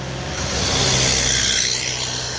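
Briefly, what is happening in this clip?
Race-tuned underbone moped engines revving hard: one accelerates through its gears, its pitch climbing and dropping back at each upshift, while others rise and fall in pitch as they pass.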